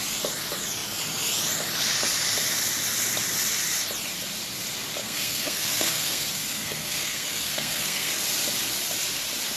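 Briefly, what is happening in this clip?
Food sizzling steadily in hot oil in a pan: a dense, hissing frying sound that swells a few times, with occasional light clicks from stirring.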